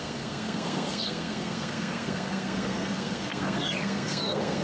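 Wild birds calling with a few short, high, downward-sliding whistles over the low steady hum of an idling engine.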